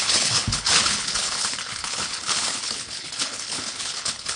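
Aluminium foil crinkling and crackling as hands fold and crimp it tightly into a packet, in irregular bursts of rustle.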